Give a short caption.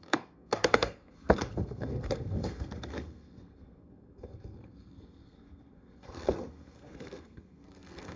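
A large clear bubble balloon filled with small balloons being handled and knocked about: irregular rubbing, crinkling and scraping of its plastic skin.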